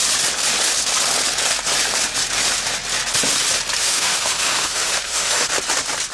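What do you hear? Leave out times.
Aluminium foil crinkling and crackling as gloved hands fold and press it tightly around a lamb shoulder.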